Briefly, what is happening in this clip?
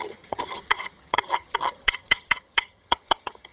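Metal spoon stirring and clinking in a clay bowl of garlic-spiced water.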